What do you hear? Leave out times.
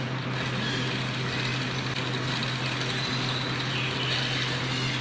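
Motorcycle engine running at a steady cruise with a constant hum and rushing wind noise, as heard while riding.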